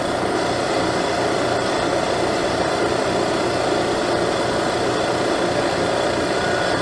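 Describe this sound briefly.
Appion self-contained refrigerant recovery machine running steadily, its compressor pulling R-410A out of an air conditioner's line set and evaporator into a recovery tank.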